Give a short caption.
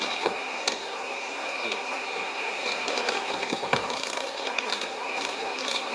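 Electric hand mixer with two beaters running steadily through mashed potatoes in a stainless steel pot, a steady high motor whine with scattered clicks.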